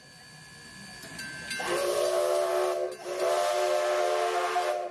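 Steam locomotive whistle sounding two blasts, the second longer than the first, with a brief break between, over a hiss of escaping steam.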